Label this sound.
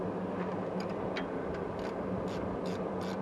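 ratchet wrench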